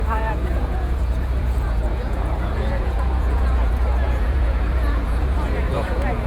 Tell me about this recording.
Walking through the site in protest, People cheering, Nearby streets are packed with all the people participating in the protest, The number of people participating in protests over Half a million, Binaural recordings, Sony PCM D100 + Soundman OKM II